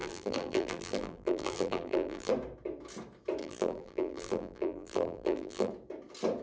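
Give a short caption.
Hand ratchet wrench clicking in quick, repeated strokes as bolts are drawn tight.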